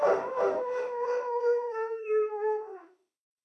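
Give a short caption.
A Doberman howling.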